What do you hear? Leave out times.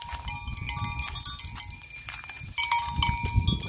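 A goat browsing a leafy shrub.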